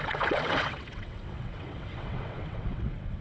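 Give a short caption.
Water splashing beside a kayak in four short bursts, from a caught fish being held in the water to revive it.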